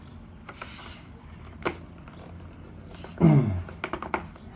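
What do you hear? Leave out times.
Hard plastic laptop shell case being handled: scattered clicks and knocks of plastic.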